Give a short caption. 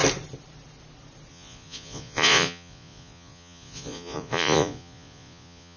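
Small hard objects handled and set down on a desk mat.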